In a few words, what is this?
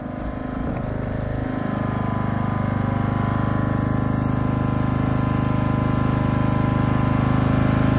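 lawn mower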